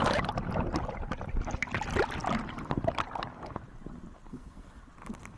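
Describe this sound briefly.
Sea water sloshing, splashing and gurgling around a freediver, with rushes of bubbles as the fins kick, and louder surges of splashing at the surface.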